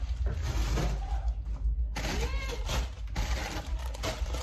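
Plastic vegetable packets crinkling and rustling as they are handled, with sharp clicks and knocks about once a second, the loudest near the end.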